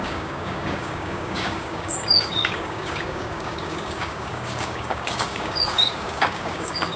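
Water trickling from a hose as whole fish are rinsed in a metal tray, with small splashes and clicks of handling. A small bird calls twice over it, each time a quick run of three falling chirps, about one and a half seconds in and again about five and a half seconds in.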